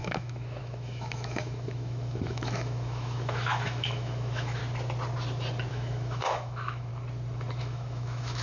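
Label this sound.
handling noise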